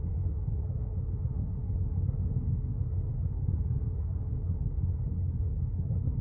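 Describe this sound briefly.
Indian Chief's Thunder Stroke 111 V-twin running through a Freedom Performance exhaust at an easy, steady cruise, a deep, even engine note with little throttle change.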